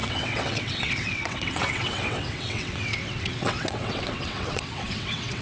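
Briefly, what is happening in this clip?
Puppy eating soft food from a plastic bowl.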